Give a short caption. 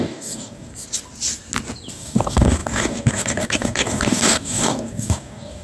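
Handling noise as a sheet of drawing paper and the camera are shifted: a paper rustle.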